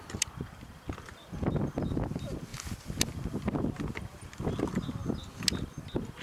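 Wind buffeting the microphone in gusts, over the faint hoofbeats of a horse trotting on a sand arena surface, with a few sharp clicks.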